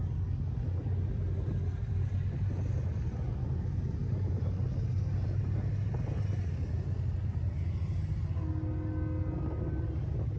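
Steady, loud low rumble of engines from mud-bogging vehicles, with a horn blowing once for about a second and a half near the end.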